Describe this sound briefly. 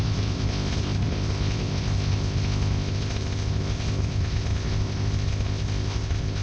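Heavy rain falling on a moving car's roof and windshield, mixed with tyre noise on the wet road, heard from inside the cabin as a steady loud hiss.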